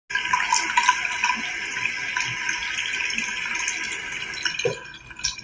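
Bathroom sink faucet running, water splashing into the basin, then shut off about four and a half seconds in.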